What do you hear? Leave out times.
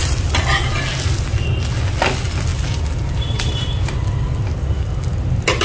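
Rava uttapam sizzling in oil on a hot nonstick tawa, with a few sharp clicks and scrapes of a metal spatula against the pan as the uttapam is flipped over.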